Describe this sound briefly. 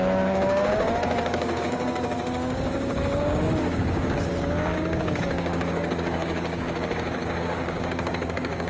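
Helicopter hovering and manoeuvring with a snowmobile slung beneath it on a long line, its rotor and turbine running loudly and steadily.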